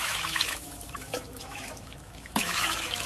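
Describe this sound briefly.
Water splashing in a metal bowl as gutted fish are washed by hand.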